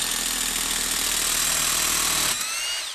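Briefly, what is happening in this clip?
Kobalt 24-volt brushless quarter-inch hex impact driver hammering four screws out of wood in reverse, one after another.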